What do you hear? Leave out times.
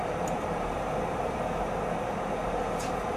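Steady background hiss with a low hum, unchanging throughout, with a few faint small clicks from tweezers handling the phone's board and cables.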